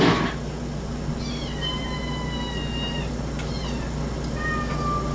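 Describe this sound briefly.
Several house cats meowing over and over, short separate calls from different cats, the hungry calling of a group waiting to be fed. There are two sharp knocks.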